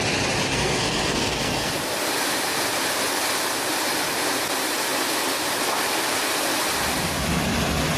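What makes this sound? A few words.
stream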